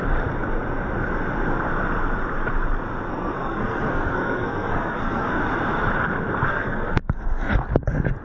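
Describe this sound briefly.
Waves washing around rocks, mixed with wind buffeting the microphone.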